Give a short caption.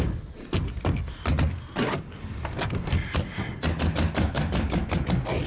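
Bostitch pneumatic nailer shooting nails through OSB sheathing into the roof trusses: separate sharp shots.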